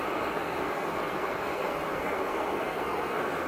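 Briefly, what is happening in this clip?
Boeing 737-800's CFM56-7B turbofan engines running at taxi power as the airliner rolls along the airfield: a steady jet rumble with a faint high whine.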